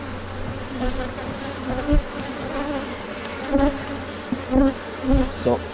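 Honeybee colony in an open hive buzzing steadily, with a few soft knocks from frames and hive box being handled, the loudest about four and a half seconds in.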